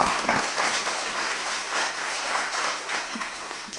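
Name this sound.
audience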